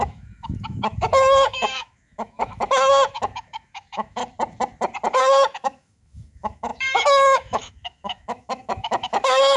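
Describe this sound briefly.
Aseel rooster cackling over and over.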